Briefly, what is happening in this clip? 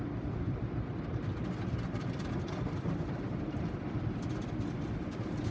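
Automatic tunnel car wash heard from inside the car: water jets spraying over the body and windshield while the wash machinery runs with a steady hum and low rumble.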